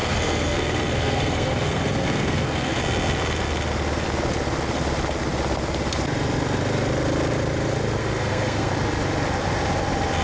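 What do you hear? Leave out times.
Kawasaki KLR650's single-cylinder four-stroke engine running steadily as the motorcycle rides along a dirt road.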